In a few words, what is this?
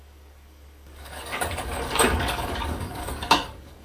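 handling noise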